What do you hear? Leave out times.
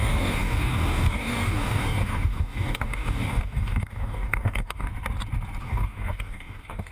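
Honda CRF450R's four-stroke single-cylinder engine running on a dirt bike, heard from a helmet camera with wind buffeting the microphone and scattered knocks and rattles.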